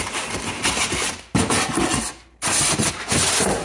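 Polystyrene foam packaging insert rubbing and scraping against a cardboard box as it is handled. The sound comes in three stretches, with two brief pauses.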